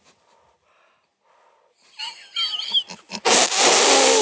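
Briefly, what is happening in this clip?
A man's rough, strained attempt to imitate an opera soprano's high note.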